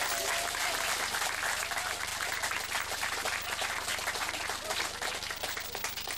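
Audience of students applauding, dense clapping that thins out and fades over the last couple of seconds.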